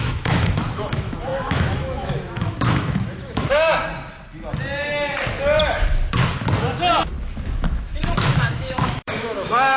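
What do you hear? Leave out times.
Indoor volleyball rally sounds in a large gym: repeated sharp slaps of the ball being hit and striking the floor, mixed with players' shouted calls.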